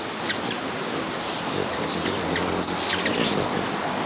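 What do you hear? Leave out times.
Hummingbirds at a nectar feeder: a few short, high chirps scattered through, over a steady high-pitched whine.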